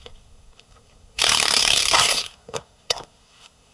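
Cordless impact gun running for about a second, spinning the top mount locking nut off an old coil-spring suspension strut. A couple of sharp clicks follow.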